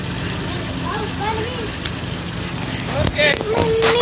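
Car engine idling with a steady low hum, and voices briefly over it.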